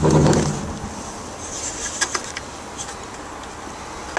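Wooden box lid closing with a single sharp knock near the end, after a few faint clicks.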